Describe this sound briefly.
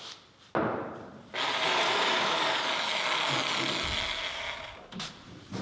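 Handheld corded electric sheet-metal shear run free, not yet cutting, with its blades freshly lubricated with WD-40.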